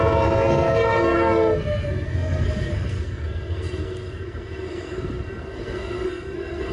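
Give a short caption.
Amtrak passenger train sounding its multi-chime locomotive horn for a grade crossing.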